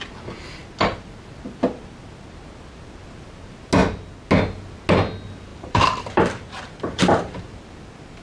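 Hammer tapping new wear buttons into a snowmobile primary clutch's movable sheave to get them started. Two light taps come early, then a run of about six harder strikes roughly half a second apart, one leaving a brief metallic ring.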